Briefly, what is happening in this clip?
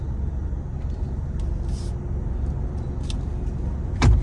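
AVW tunnel car wash machinery running: a steady low rumble with short bursts of hiss now and then.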